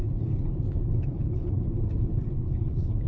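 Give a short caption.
Car driving, a steady low rumble of road and engine noise, with faint scattered ticks.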